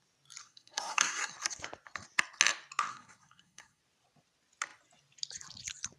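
Crinkling of clear plastic wrapping and light clicks and knocks as a small plastic puppy figure is handled on a table, in several short irregular bouts.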